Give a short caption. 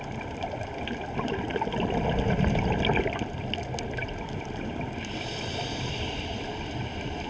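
Scuba diver breathing through a regulator, heard underwater.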